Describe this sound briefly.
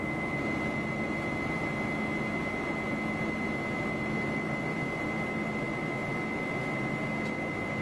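Cabin noise of a Boeing 747-400's Pratt & Whitney PW4056 turbofans in the climb, heard from a window seat over the wing: a steady rush of engine and air noise with a thin, steady high whine and a low hum.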